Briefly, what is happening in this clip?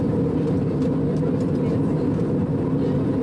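Steady cabin noise inside an Airbus A320 in cruise: a constant low roar of the engines and the airflow over the fuselage, with a faint steady tone above it.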